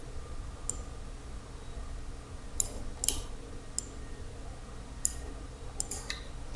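Computer mouse button clicks, about ten short sharp clicks at irregular spacing, some in quick pairs, as objects are selected and dragged.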